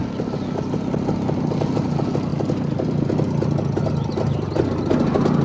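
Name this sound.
motorcycle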